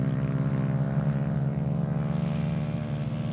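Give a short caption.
Several small kart engines racing together in a steady buzz, their pitch rising and falling as the karts speed up and slow down.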